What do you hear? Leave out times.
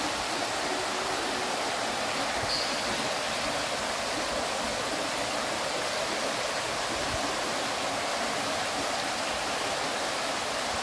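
Water in a stone fountain falling and splashing steadily, an even, unbroken rush.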